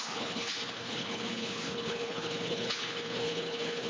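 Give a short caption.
Construction-site noise: a steady machinery hum.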